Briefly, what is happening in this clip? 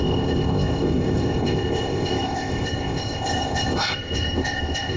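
ALCO RS-11 diesel locomotive, its turbocharged 12-cylinder ALCO 251 engine running as it rolls past at close range hauling passenger cars, with wheels on the rails.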